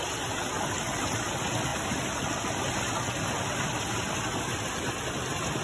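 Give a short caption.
Rocky mountain stream rushing and splashing over boulders in small cascades, a steady, even wash of running water.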